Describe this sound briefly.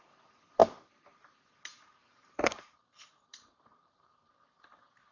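A few sharp clicks and knocks.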